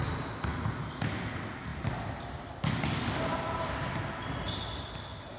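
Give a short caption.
A ball being struck and bouncing again and again in a sports hall, with a dozen or more sharp smacks at irregular intervals, each ringing out in a long hall echo.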